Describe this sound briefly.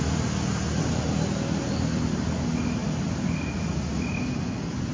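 Steady rushing outdoor noise with a low hum underneath.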